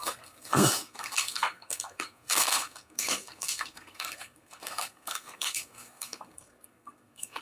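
Plastic snack wrappers crinkling and rustling in irregular bursts as they are handled, loudest about two seconds in, with a short lull near the end.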